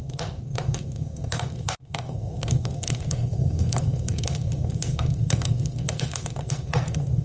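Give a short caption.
Hinoki cypress wood fire crackling, with frequent irregular sharp pops and snaps over a steady low hum.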